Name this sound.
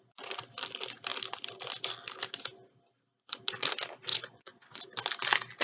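paper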